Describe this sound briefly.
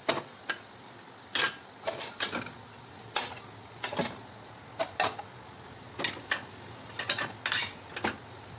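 Ceramic plates and bowls clattering and clinking against each other and against a plastic dish rack as they are handled.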